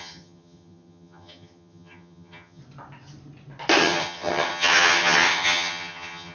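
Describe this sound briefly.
A puppy playing with a plastic toy ball on a tiled floor, mouthing and pushing it. Scattered light clicks and taps come first.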